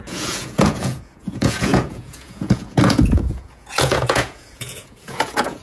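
A clear hard-plastic food storage box being handled on a wooden table: about half a dozen sharp plastic clacks and knocks roughly a second apart, with brief rubbing between them, as its clip-on lid is unlatched and taken off.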